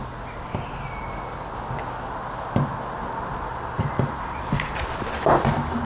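Handling noises while working with a hot glue gun at a wooden table: scattered soft clicks and taps, then a few sharper knocks about five and a half seconds in as the glue gun is set down on the tabletop.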